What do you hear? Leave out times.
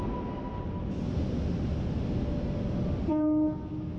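Preserved 1927 Sydney single-deck electric train, a "red rattler", running through an underground station with a steady rumble of wheels and running gear.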